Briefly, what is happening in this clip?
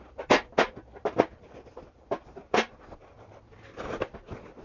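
Paper shop towels rustling and rubbing as small steel plow shoes are handled on a steel welding table.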